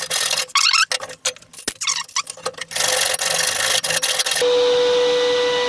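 Hand file rasping over a metal part held in a bench vise, in separate strokes. About three-quarters of the way through it gives way to the steady whine of a running router motor.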